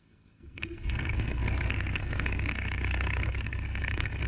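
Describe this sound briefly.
Silence.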